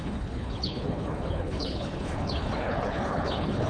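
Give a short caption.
Seafront ambience.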